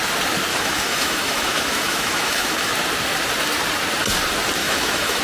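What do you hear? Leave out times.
Steady rain pattering on the rainforest, with a few sharp knocks of a machete striking a wet fallen log.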